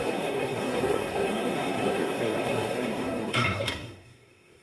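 Gas stove burner on a high flame with a steady hiss. About three and a half seconds in, a single metal clank rings briefly as a karahi is brought onto the burner grate, and the hiss stops just after.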